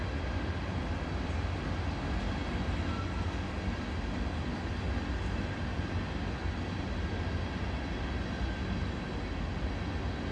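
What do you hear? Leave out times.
Norfolk Southern freight train's covered hopper cars rolling past, a steady rumble of steel wheels on the rails with no break, carrying faint steady high tones.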